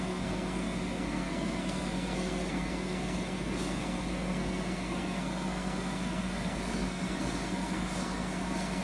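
Mulch slinger truck running steadily while its conveyor throws mulch through the air: a constant mechanical drone with a steady hum, and a few faint ticks.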